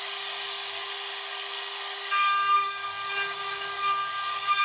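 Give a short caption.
A 1.5 kW CNC router spindle runs with a steady high whine as its V-bit carves a scrolled pattern into a wooden drawer front.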